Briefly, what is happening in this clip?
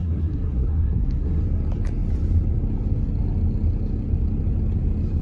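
Steady low road and engine rumble heard from inside a moving car's cabin.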